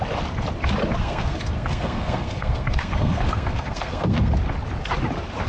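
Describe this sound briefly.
Water splashing and sloshing around an outrigger canoe (va'a) under way, with wind buffeting the action-camera microphone as a low rumble.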